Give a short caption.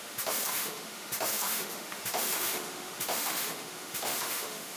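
Factory machinery for making glass mosaic tiles, working in a regular cycle.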